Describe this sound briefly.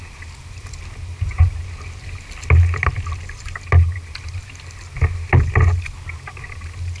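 Double-bladed paddles working a plastic tandem kayak.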